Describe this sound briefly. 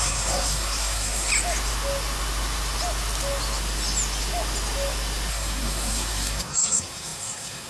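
Woodland ambience.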